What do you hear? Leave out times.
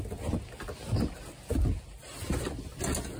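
Footsteps crunching and thumping in shallow snow, an uneven run of dull treads.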